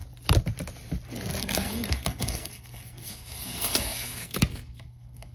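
Cardboard box being handled: flaps scraping and rubbing, with several sharp knocks against the cardboard.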